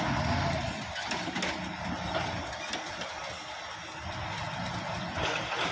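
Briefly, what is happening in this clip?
Diesel engine of a three-axle dump truck running as the truck pulls slowly through mud.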